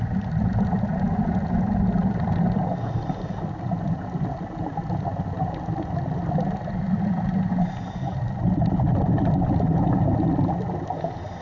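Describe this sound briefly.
Muffled underwater sound of scuba breathing through a regulator.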